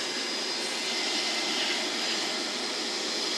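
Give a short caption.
A Hoover carpet and upholstery shampoo vacuum running steadily with a high whine as its upholstery tool sucks water and dirt out of a wet fabric seat.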